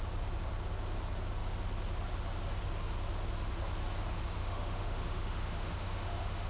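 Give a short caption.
Diesel engine of a KMB S3V Volvo Olympian non-air-conditioned double-decker bus idling steadily while the bus stands, heard from inside on the upper deck with a steady hiss of heavy rain.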